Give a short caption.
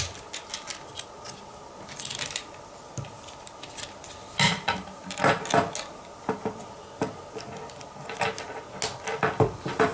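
Plastic K'nex rods and connectors clicking and snapping together as pieces are fitted by hand: irregular sharp clicks, with a few busier bursts of clatter.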